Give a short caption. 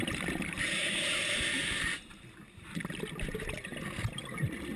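Scuba diver breathing through a regulator underwater.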